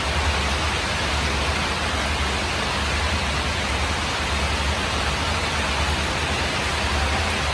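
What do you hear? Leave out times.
Steady rain falling on a corrugated tin roof, an even hiss with a low rumble underneath.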